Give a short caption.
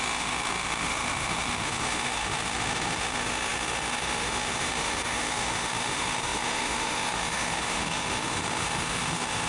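Drill rig running steadily, with a metallic ringing and a high thin whine.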